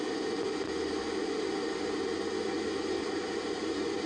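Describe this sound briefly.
Steady, even whooshing background noise, as from a running fan or air conditioner, with a few faint ticks. A faint low hum joins in late on.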